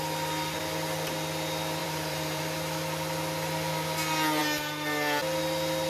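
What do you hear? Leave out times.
Scattered clicks and knocks of handling.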